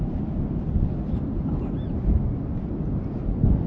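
Wind buffeting the microphone: a steady, rumbling noise that is loudest in the low end.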